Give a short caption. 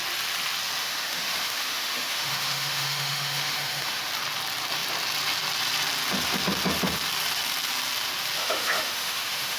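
Chana dal and minced meat sizzling steadily in a non-stick wok while a slotted spoon stirs them.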